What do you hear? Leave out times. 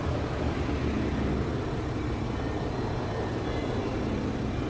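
Road traffic passing on a city street.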